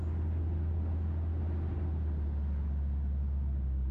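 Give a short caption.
Sport-fishing boat's engine running at speed with a steady low drone.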